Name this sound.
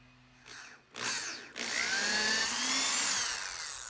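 power tool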